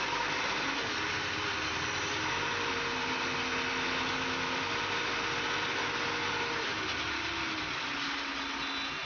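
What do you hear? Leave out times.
JCB 3DX backhoe loader's diesel engine running steadily while the machine works.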